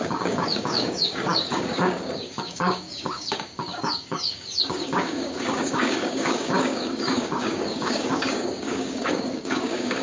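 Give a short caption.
Milk squirting from a cow's teats into a plastic bucket during hand-milking: a quick, even rhythm of short squirts.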